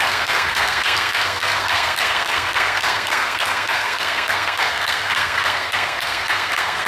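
Large seated audience applauding, many hands clapping densely together, easing off slightly near the end.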